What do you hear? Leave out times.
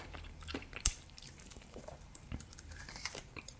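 Biting and chewing grilled pork ribs, the meat pulled off the bone with the teeth.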